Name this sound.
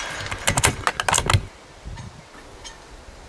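rifle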